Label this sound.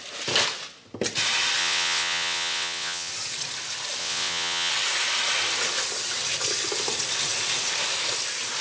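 tap water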